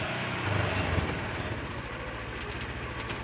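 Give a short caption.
Polaris Ranger 1000 side-by-side's twin-cylinder engine running at low speed.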